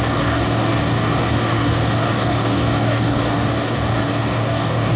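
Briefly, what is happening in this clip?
Older New Holland combine harvester running at work.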